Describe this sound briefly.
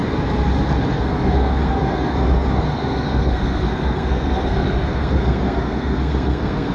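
A Southern passenger multiple-unit train approaching and passing underneath.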